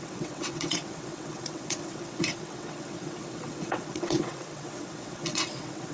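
Scattered clicks of K'NEX plastic rods and connectors being handled and snapped together, about six in all, the sharpest and loudest a little past four seconds in.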